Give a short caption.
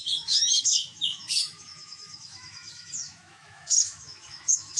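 A sogok ontong sunbird gives loud, high-pitched chattering calls in repeated bursts of rapid notes.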